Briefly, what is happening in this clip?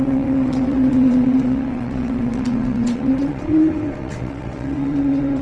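Cabin drone of a GO Transit bus under way: a loud, steady low hum from the engine and drivetrain.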